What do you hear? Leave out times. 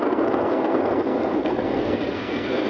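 Steady rushing noise of a motorcycle ride on a wet road.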